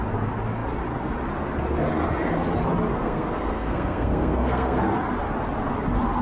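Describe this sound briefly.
Street noise picked up from a moving fat bike.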